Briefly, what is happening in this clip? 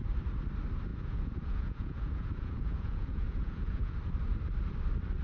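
Steady rumble of a car driving, with road and wind noise and no changes in engine pitch.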